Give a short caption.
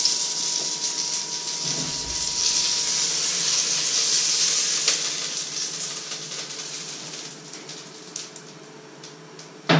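Food sizzling in a pan on an electric hob, the hiss swelling and fading.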